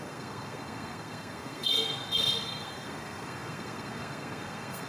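A vehicle horn toots twice in quick succession, two short beeps about half a second apart, over a steady background hiss.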